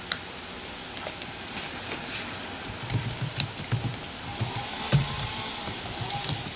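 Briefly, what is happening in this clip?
Typing on a computer keyboard.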